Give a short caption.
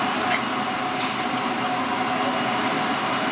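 Steady drone of commercial kitchen ventilation and equipment, with a few faint knocks of a chef's knife chopping grilled skirt steak on a plastic cutting board.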